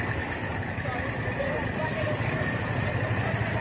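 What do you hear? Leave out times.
Street traffic heard from a moving motorcycle, its engine running steadily under the traffic noise.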